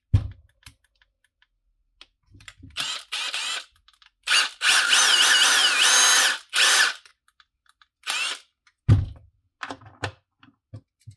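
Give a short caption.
Milwaukee M18 Fuel brushless 1/4" hex impact driver run free with no load as a test after reassembly: a short burst.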